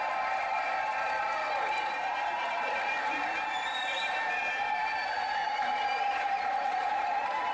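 A large wedding congregation cheering loudly, with many voices shouting and calling out at once over clapping, a steady celebratory din that does not let up.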